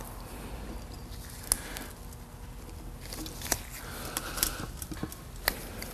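Light clicks and taps of hoses and metal parts being handled on an engine, as a coolant line is bent out of the way, scattered across a faint background.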